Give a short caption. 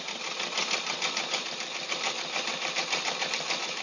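Toyota sewing machine's motor running fast and steadily as it winds a bobbin.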